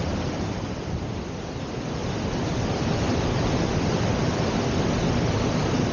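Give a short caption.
Waterfall pouring over rock ledges into a pool.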